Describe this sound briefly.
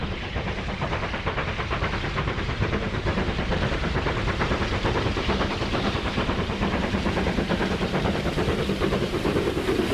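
GWR Manor class 4-6-0 steam locomotive No. 7820 working a passenger train, its chuffing exhaust beats growing louder as it approaches.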